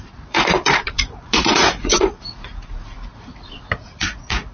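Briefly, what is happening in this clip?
A farrier's hammer tapping a clinch cutter on a horseshoe's nail clinches.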